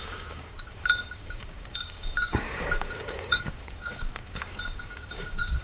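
A small bell on a working springer spaniel jingling steadily as the dog hunts through the brush, with a brief rustling flurry about two and a half seconds in.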